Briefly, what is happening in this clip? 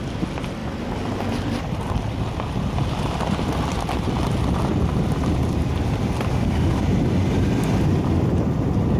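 Wind buffeting the microphone: a steady low rumble that swells and eases slightly.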